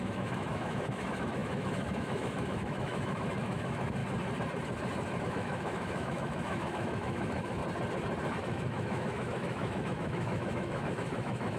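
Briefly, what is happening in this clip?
Rail wheels running over track heard from aboard a moving train: a steady rumble with a fast clatter.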